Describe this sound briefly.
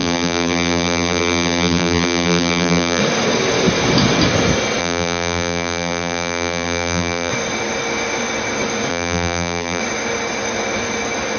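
Container freight train's Koki flatcars rolling past close by, wheels rumbling and clattering on the rails.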